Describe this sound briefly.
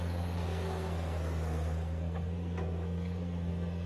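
A 2005 New Holland LS160 skid steer's diesel engine running steadily and smoothly while the machine drives and turns. It is louder.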